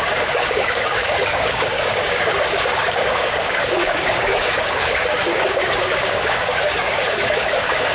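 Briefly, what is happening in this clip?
Creek water steadily trickling and babbling over a shallow riffle.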